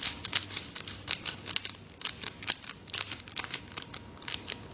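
Small plastic zip bag crinkling as blue diamond-painting beads are poured from it into a plastic bead tray, with an irregular patter of light clicks as they land; it stops shortly before the end.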